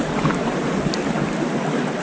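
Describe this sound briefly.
Gentle water around a sea kayak: lapping and dripping, with small scattered ticks and splashes over a faint steady wash.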